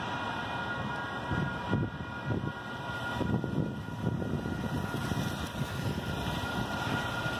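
Railroad crossing warning bells ringing steadily over the swish and rumble of traffic on a wet road.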